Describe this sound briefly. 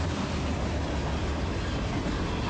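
A freight train's tank cars and covered hoppers rolling past at close range: a steady, loud rumble and rattle of steel wheels on the rails.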